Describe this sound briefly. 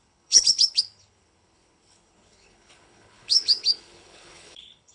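Siri-siri (cucak rawis) songbird call.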